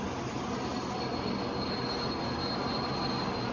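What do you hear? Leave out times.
A diesel multiple unit running into a station platform, its engine and wheels making a loud steady rumble.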